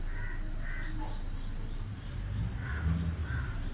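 A bird calling: a quick run of short calls in the first second, then a few more about three seconds in.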